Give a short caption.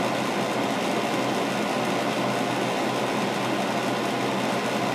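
Steady background room noise: an even hiss with a low, constant hum and no distinct events.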